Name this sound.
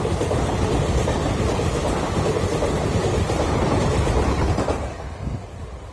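train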